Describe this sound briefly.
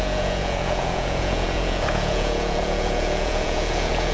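KTM 390 Adventure's single-cylinder engine running under way on a gravel road.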